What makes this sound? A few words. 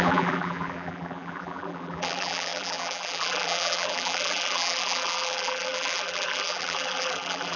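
electric drill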